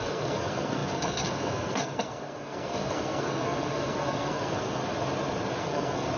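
Steady hum and hiss of a ventilation fan, with a few short crinkles and clicks from an instant-noodle packet and sauce sachet being handled; the sharpest click comes about one and a half seconds in.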